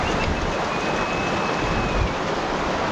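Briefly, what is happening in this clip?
Shallow mountain stream rushing steadily over rocks as a herd of yaks wades through it. A few thin, high whistles sound over it.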